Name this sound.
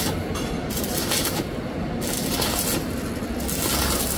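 welding arc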